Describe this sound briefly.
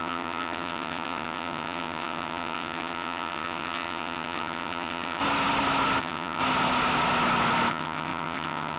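Motorcycle riding at speed, with steady rushing wind and road noise over the microphone and the engine note underneath.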